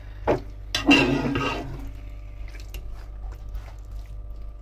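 Raw marinated chicken pieces being stirred and pushed around a nonstick frying pan with a spatula: two sharp knocks of the spatula against the pan about half a second and a second in, then about a second of scraping and stirring noise.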